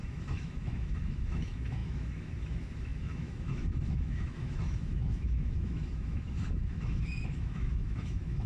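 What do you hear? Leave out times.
Freight train of tank wagons rolling past: a steady low rumble of steel wheels on rail, with irregular clicks over the rail joints and a couple of brief high wheel squeaks.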